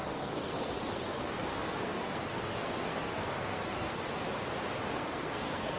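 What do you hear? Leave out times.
A creek's water rushing steadily, an even hiss without breaks.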